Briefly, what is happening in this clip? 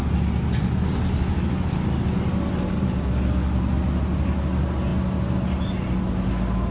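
A city bus driving along, heard from inside the cabin.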